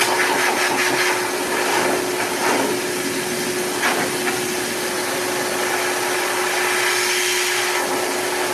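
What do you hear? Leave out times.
Heavy-duty K9 high-velocity dog grooming dryer blowing through a Bernese mountain dog's thick coat.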